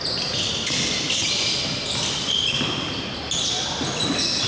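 Basketball game on a hardwood gym floor: a ball being dribbled, and sneakers squeaking in short, high bursts as players cut and shuffle.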